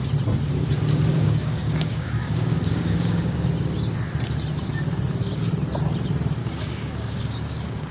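Steady low rumble of a running engine, with scattered light clicks and knocks over it.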